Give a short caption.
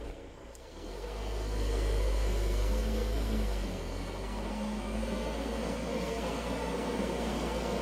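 Diesel engine of a loaded Mitsubishi Fuso dump truck pulling along a dirt road.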